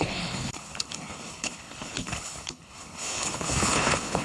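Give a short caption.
Handling noise from a baitcasting rod and reel and kayak gear: several sharp clicks and knocks, with a rustling haze of wind and water.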